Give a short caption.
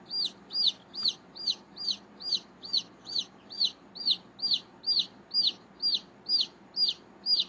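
Newly hatched chicken chick peeping.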